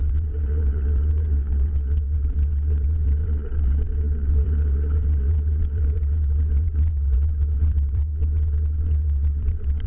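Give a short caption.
Steady low rumble of wind buffeting the camera's microphone, mixed with bicycle tyres rolling over a gravel road while coasting downhill.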